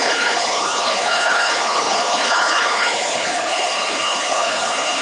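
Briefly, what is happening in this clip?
Handheld electric hair dryer blowing steadily, its motor whine wavering slightly in pitch and strength as the nozzle is moved around a wet puppy's coat.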